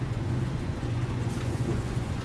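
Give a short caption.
Food sizzling and frying in a wok over a gas burner, as a steady crackling hiss.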